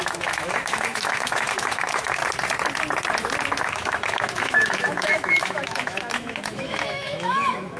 People are showing their indignation about the police brutality during the Gazi park event, several people are still into coma due to abuse of violence.
Beyoğlu/Istanbul Province, Turkey, August 2013